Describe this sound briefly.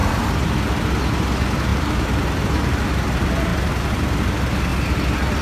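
Steady city street traffic: engines of buses, minibuses and cars running along the road, a continuous low rumble.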